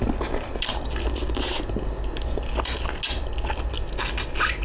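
Close-up eating sounds of a person biting and chewing braised pork ribs: an irregular run of short, wet mouth clicks and smacks, over a low steady hum.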